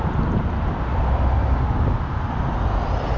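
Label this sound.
car horn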